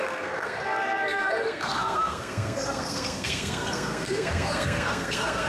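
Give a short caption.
Live basketball game sound in a gym: a ball dribbling on the hardwood court, with players' and onlookers' voices echoing in the large hall.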